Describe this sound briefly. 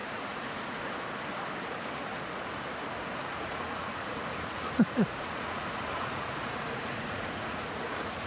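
Wood campfire burning in a fire pit: a steady hiss with scattered faint crackles.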